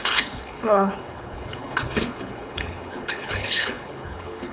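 Metal fork scraping and clinking against a stainless steel tray as it stirs and lifts instant noodles, in several short bursts. A brief squeak falling in pitch comes about a second in.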